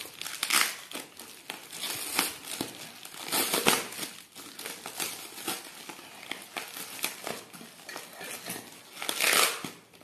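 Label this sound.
plastic wrap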